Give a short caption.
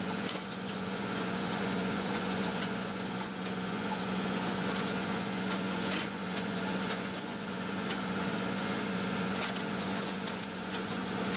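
John Deere 2038R compact tractor's three-cylinder diesel running at a steady throttle as it powers the 270B backhoe, with scattered clanks and scraping from the trenching bucket working in the trench.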